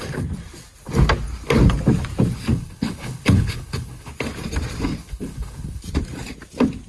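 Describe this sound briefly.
Hammer striking wooden wall studs in uneven knocks and thuds, some hard and some lighter, as the framing is nailed and knocked into place.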